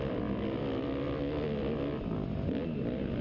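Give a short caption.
Dirt bike engine under way on a trail, its revs rising and falling constantly, heard close up from a helmet-mounted camera.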